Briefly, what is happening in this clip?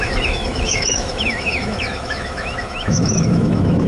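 Insects trilling in a steady high pitch.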